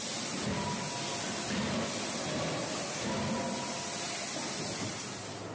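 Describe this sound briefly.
Loud, steady hissing of forge-shop machinery around a press working hot forgings.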